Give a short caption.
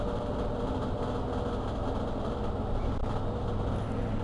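Mercedes-Benz Citaro G C2 articulated city bus's diesel engine idling steadily at a standstill: a constant low drone with a thin steady whine above it.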